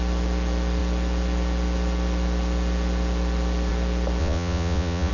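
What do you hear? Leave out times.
Steady electrical mains hum with its ladder of overtones, unchanging throughout, and no other sound.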